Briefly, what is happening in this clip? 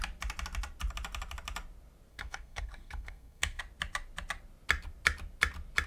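Typing on a Havit KB487L mechanical keyboard with Jixian red linear switches: a fast, steady patter of keystrokes.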